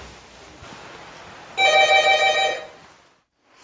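An electric doorbell ringing once for about a second, a bright steady ring with a fast trill in it, which then cuts off.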